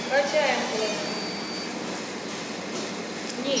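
Steady hiss of room noise with faint voices talking in the background, and a woman starting to speak near the end.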